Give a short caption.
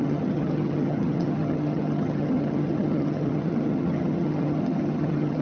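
Steady cabin noise of a Boeing 767-200 in its climb after takeoff: the twin turbofan engines and rushing airflow heard from inside the cabin at a window seat, a deep even rumble with faint steady whining tones above it.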